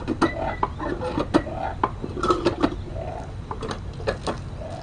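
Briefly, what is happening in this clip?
Cast-iron pitcher pump being primed with a new leather cup seal: the handle is worked in quick strokes with rapid clicking and rattling from the pump.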